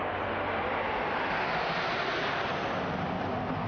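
The Patrouille de France's formation of Alpha Jet trainers flying over, a loud rushing jet noise that swells to a peak about midway and begins to ease toward the end.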